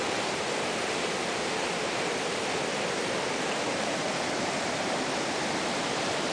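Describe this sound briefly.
Whakapapa River in flood, its brown floodwater rushing through rocky rapids: a loud, steady, unbroken rush of turbulent water.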